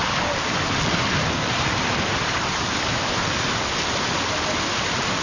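Steady rushing of flowing water, an even roar that holds at one level throughout.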